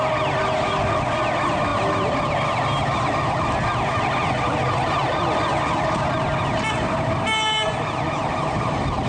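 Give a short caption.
Several emergency-vehicle sirens wailing at once, overlapping in a loud, steady din over the running of vehicle engines.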